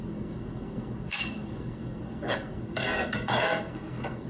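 A spoon clinking and scraping in a Copper Chef pan while shrimp is served out: one sharp ringing clink about a second in, then a few short scrapes in the second half.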